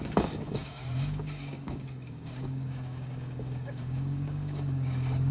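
Lifted Jeep Wrangler Rubicon's engine running at low revs as it rock-crawls, its pitch stepping up and down with the throttle. A sharp knock about half a second in, with a few lighter clicks after it.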